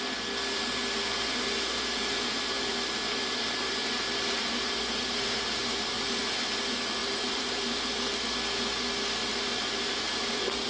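TIG welding arc running steadily with a hiss and a thin high whine while a quarter is fused to mild steel plate; the arc cuts off with a click about ten seconds in, leaving the welder's steady hum and hiss.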